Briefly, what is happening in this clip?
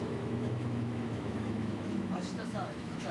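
Inside a moving Iwasaki Bus: engine and road noise as a steady, loud drone.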